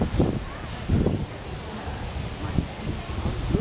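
Wind buffeting the camera's microphone: an uneven low rumble over a steady hiss.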